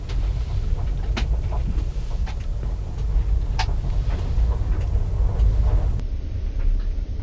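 Low, steady road rumble inside a moving car, with a few light clicks and taps over it.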